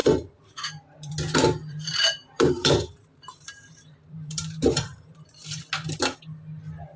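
Kitchen clatter as crushed tomato is tipped into an aluminium pot: a series of separate knocks and clinks of a container against the pot, some ringing briefly.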